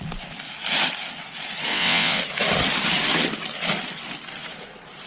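Blue plastic tarp being unfolded and shaken out, its sheet rustling and crinkling, with a sharp, loud crackle about two and a half seconds in.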